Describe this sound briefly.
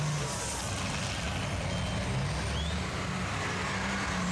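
Off-road race trucks' engines running under load in deep mud.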